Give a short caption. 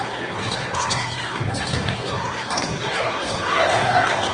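Indoor basketball gym ambience: spectators' chatter with a basketball bouncing on the hardwood court.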